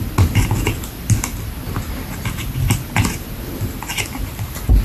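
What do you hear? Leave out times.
Irregular small clicks and taps of needle-nose pliers gripping and working the gear and shaft of a cheap plastic spinning reel during disassembly.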